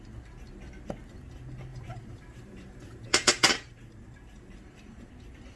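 Three quick, sharp clinks of hard objects knocking together about three seconds in, as a small toy figure is lifted off its pedestal. There is one faint click earlier.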